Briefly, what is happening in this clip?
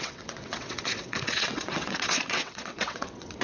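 Crinkling of a plastic bag of dry cat food as it is handled and shaken.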